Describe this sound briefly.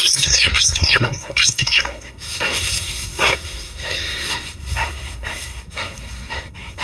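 Groenendael Belgian shepherd dog whining and yelping close by.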